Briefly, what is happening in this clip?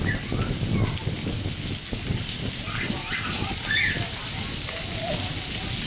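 Splash pad ground fountain jets spraying, water pattering steadily onto wet concrete, with children's voices breaking in now and then.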